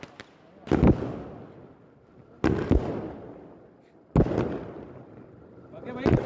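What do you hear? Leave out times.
Fireworks going off.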